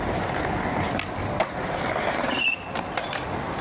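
Skateboard wheels rolling over stone paving with a steady rumble, broken by a few sharp clacks, the loudest about one and a half seconds in.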